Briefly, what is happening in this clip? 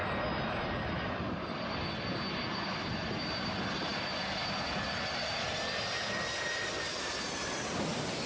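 Jet airliner engines running.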